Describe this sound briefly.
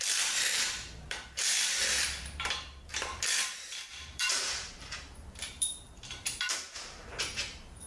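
DeWalt cordless impact gun rattling out the bell housing bolts of a ZF5HP24 automatic transmission, in short repeated bursts with brief pauses between bolts.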